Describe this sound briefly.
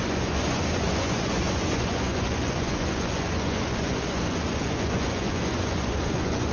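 Muddy floodwater rushing through the open gates of a river barrage.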